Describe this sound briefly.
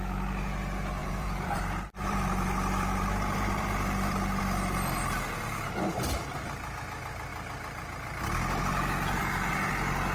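JCB 3DX backhoe loader's Kirloskar diesel engine running steadily as the backhoe works.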